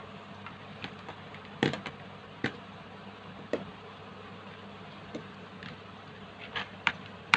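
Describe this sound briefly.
Cheese being grated on a small stainless-steel flat grater over a plastic bowl.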